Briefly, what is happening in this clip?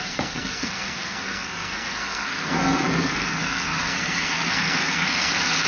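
Chicken pieces sizzling in a thickened lemon sauce in a nonstick frying pan over a gas flame while being stirred with a spatula.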